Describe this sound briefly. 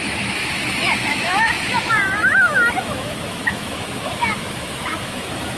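Waterfall and river water rushing steadily into a pool.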